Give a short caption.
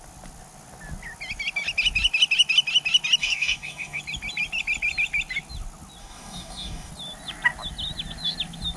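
Wild birds calling.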